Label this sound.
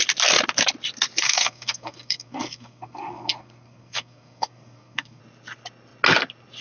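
card pack wrapper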